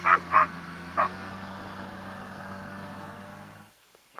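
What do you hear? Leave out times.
A motor running steadily.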